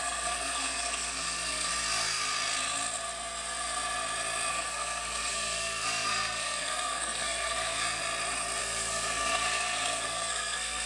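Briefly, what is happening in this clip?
Bench grinder running while the steel jaws of a pair of crimping pliers are ground against its wheel: a steady motor hum with a harsh grinding hiss.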